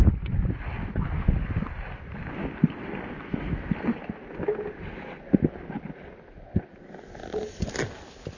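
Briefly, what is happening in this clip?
Footsteps crunching and knocking irregularly on a rocky mountain path, with wind gusting over the microphone.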